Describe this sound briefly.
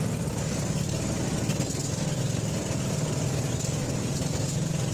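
Motorized outrigger boat's engine running steadily under way, with a constant rush of wind and water.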